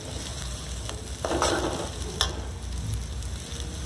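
Chopped vegetables sizzling in hot oil in an aluminium kadai while a metal spatula stirs them. There is a scrape of the spatula across the pan about one and a half seconds in and a sharp tap a little after.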